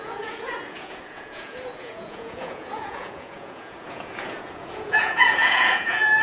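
A rooster crowing once, a single long call of about a second and a half a little past halfway through.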